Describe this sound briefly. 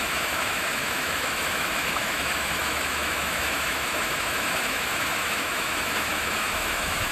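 Rippling, flowing water, a steady rushing sound with no breaks.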